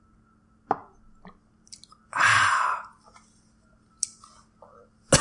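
A man knocking back a shot of cinnamon whiskey: a small click about half a second in, a harsh breathy exhale from the burn about halfway through, and a sudden loud throat sound near the end.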